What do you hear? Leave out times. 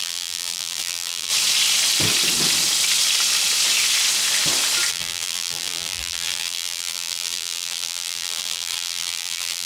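Flour-dusted venison tenderloin slices sizzling in shallow vegetable oil in a cast-iron skillet, a steady loud hiss. A few light knocks sound as metal tongs turn the pieces.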